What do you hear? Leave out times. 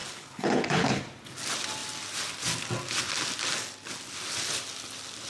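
Plastic bubble wrap rustling and crinkling as it is handled and wrapped around an object, in irregular bursts with a few brief knocks on the counter.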